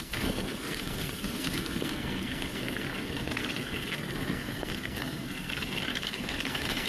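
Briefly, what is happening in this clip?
Dogsled runners sliding over packed snow.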